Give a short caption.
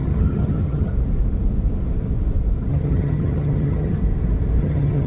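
Steady road, wind and engine noise inside the cabin of a Ford Fiesta 1.0 EcoBoost, its turbocharged three-cylinder running while the car cruises at high speed.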